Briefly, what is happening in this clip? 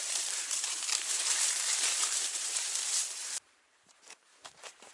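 Dry fallen leaves crunching and rustling underfoot and under the tyres of a bicycle being pushed through leaf litter, a dense steady crackle.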